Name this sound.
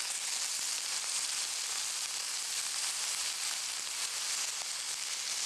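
frying meat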